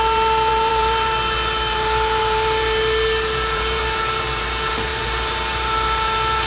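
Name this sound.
router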